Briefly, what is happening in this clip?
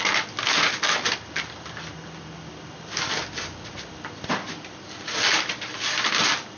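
Small dogs scuffling in a fabric dog bed.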